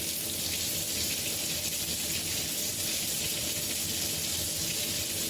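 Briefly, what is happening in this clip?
Kitchen faucet running a steady stream of water into the sink basin, an even, unbroken splashing.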